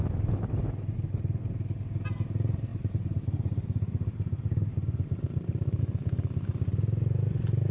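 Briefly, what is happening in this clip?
Motorcycle engine and exhaust running while riding.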